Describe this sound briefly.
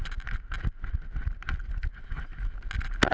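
Body-mounted action camera jostling on a running puppy's harness: a quick, irregular run of knocks, scuffs and rubbing.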